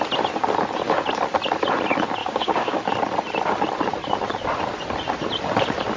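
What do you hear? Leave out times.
A group of domestic ducklings peeping continually in a dense chatter of short high chirps. Under the peeping run small splashes and a quick patter of bills and feet in shallow water in a plastic basin.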